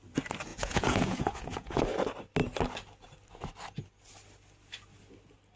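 Handling noises: rustling and knocking as the selfie stick is moved about in the hands, with two sharp clicks about two and a half seconds in, then only a few faint ticks.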